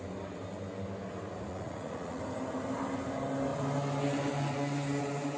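Several racing kart two-stroke engines buzzing at speed, a layered engine note from the pack. It grows louder about halfway through as the karts come closer.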